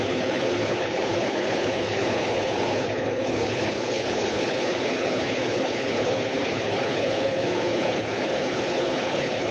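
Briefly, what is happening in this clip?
Electric floor sanding machine running steadily as it sands a wooden floor: a continuous motor noise with a grinding hiss.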